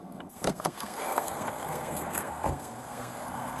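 Roadside traffic noise picked up on a police body camera, with a few sharp knocks as the officer gets out of a patrol car.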